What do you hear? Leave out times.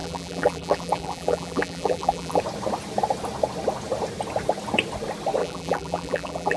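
Aquarium water bubbling and trickling steadily, a dense run of small irregular bubbling pops.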